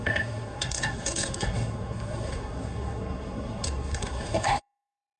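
Scattered light clicks of a hand tool turning the rust-bound T30 Torx screw that holds a rear brake rotor, working it loose. Near the end the sound cuts off to dead silence.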